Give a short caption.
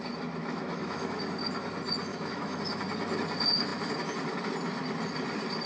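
Heavy diesel engines of a bulldozer and a semi truck running under load as the dozer pushes the truck up a steep grade, a steady low drone.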